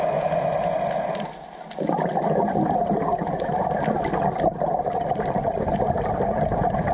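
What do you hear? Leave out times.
Scuba diver breathing through a regulator, heard through an underwater camera housing.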